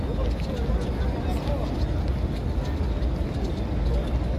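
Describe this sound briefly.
Murmur of many people talking in the background, no single voice clear, over a steady low rumble.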